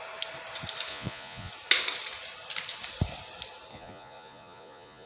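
Stepper motors of a CNC two-axis rotary table: a steady whine that fades out just after the start, leaving a faint hum. Over it come scattered sharp clicks and knocks, the loudest about one and a half seconds in.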